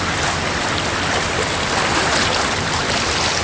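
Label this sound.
waves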